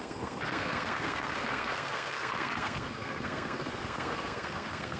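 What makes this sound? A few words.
wind noise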